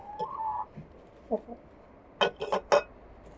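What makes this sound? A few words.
eggs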